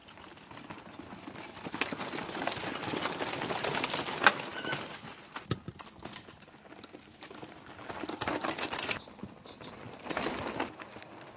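Mountain bikes riding over a stony dirt trail: tyres crunching and clattering on loose stones in several bursts as riders pass, with one sharp knock near the middle.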